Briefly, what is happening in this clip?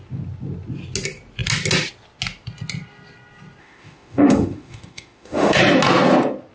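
Small magnetic balls clicking and clattering as they are handled and snapped together, in irregular bursts of rapid clicks with short pauses between.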